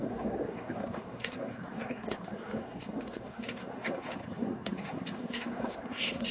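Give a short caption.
Lexivon torque wrench ratcheting in short, irregular runs of sharp clicks as the connecting-rod cap bolts of a 5.3 LS V8 block are run down and torqued, on the first pass at 25 ft-lb.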